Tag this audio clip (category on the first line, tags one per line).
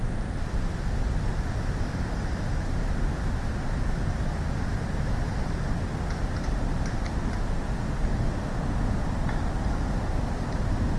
Soundscapes > Nature
soundscape
field-recording
nature
data-to-sound
Dendrophone
phenological-recording
sound-installation
weather-data
alice-holt-forest
natural-soundscape
artistic-intervention
modified-soundscape
raspberry-pi